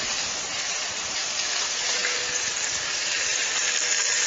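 Beef top round steaks searing in a little oil in a multi-cooker's nonstick pan at about 425°F: a faint, steady sizzle with light crackling.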